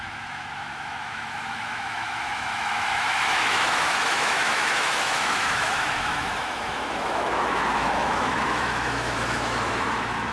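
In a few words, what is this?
passing vehicle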